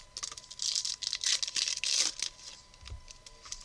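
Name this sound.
card pack wrapper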